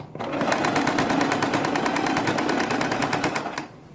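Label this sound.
sewing machine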